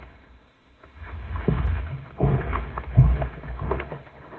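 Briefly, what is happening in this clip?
Kayak paddle strokes in the water.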